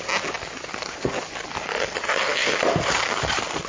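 Inflated latex modelling balloon rubbing and crinkling under the fingers as it is twisted into a small loop twist, with irregular short scratchy squeaks and one sharper click about three seconds in.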